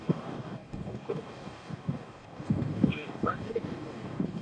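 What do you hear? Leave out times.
Wind buffeting the microphone aboard a small sailboat under way: a steady low rumble, with water moving along the hull and muffled, indistinct talk underneath.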